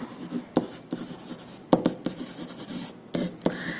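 Handwriting strokes: faint scratching of a pen or stylus tip across the writing surface, with several light sharp taps as the letters are put down.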